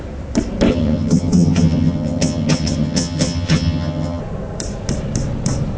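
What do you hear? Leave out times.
A piece of chalk writing on a blackboard: a quick, irregular run of short taps and scratches as each letter is stroked on.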